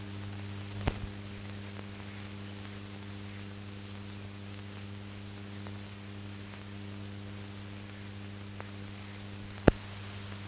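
Steady electrical mains hum with hiss on a soundtrack that holds no recorded sound, broken by two sharp clicks, one about a second in and one near the end.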